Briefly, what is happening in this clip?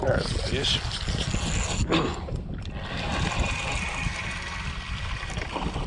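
An electric trolling motor hums steadily and low.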